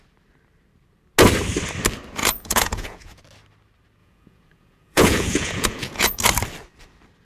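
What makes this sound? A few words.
rifle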